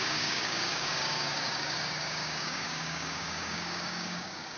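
Fish-laden box truck pulling away and driving past, its engine running with a steady hum and road noise. The engine note rises a little partway through, then the sound fades near the end as the truck moves off.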